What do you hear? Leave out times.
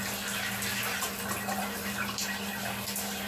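Handheld shower spraying water over a person, with splashing and scattered spatters and drips against a steady low hum.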